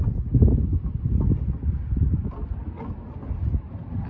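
Small caster wheels of a homemade wooden cart rolling over blacktop: a continuous low rumble with irregular knocks and clatters as the cart is pushed into place.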